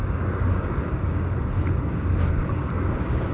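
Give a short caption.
A steady low engine hum.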